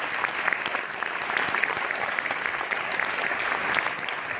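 Concert hall audience applauding steadily, a dense patter of many hands clapping.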